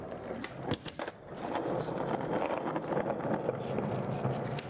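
Skateboard wheels rolling on asphalt, with a couple of sharp clacks of the board about a second in. The rolling grows louder from about one and a half seconds in.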